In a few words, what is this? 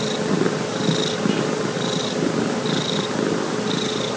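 cat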